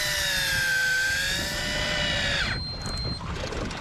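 Fishing reel winding in line under load: a loud whine whose pitch wavers slowly, cutting off sharply about two-thirds of the way through, followed by a brief thin high tone, over a low rumble of wind.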